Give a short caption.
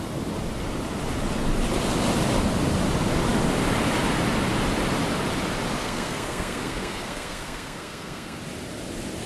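Ocean surf breaking on the beach, with wind.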